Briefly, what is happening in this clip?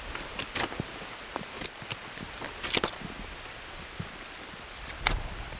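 A knife whittling a point on a wooden stick.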